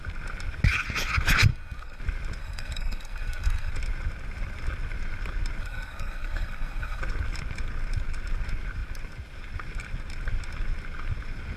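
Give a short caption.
Mountain bike riding fast down a gravel dirt track: steady wind rumble on the microphone and tyre noise over the loose surface, with frequent rattling clicks from the bike over bumps.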